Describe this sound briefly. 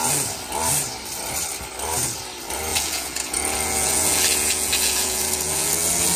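String trimmer cutting grass, its small engine revving up and easing off over and over.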